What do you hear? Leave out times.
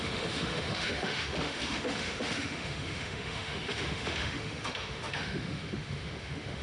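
Passenger train carriage running along the track, heard from its open doorway: a continuous rumble of wheels on rails with rapid clacking over the joints.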